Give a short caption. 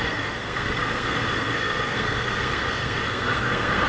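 Motorcycle engine running steadily as the bike is ridden along.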